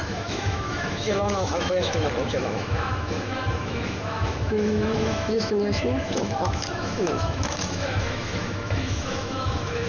Zakopane, Krupówki, Dworzec Tatrzański, odgłosy Baru
Zakopane, Poland, 20 July 2011, 13:24